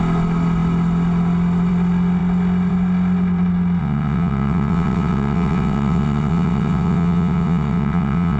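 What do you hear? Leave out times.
Ducati Multistrada's L-twin engine running at cruising speed, its note mostly steady.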